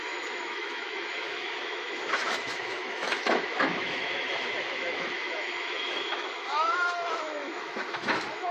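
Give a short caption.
Steady mechanical din of distant factory machinery: a continuous hiss with faint whining tones.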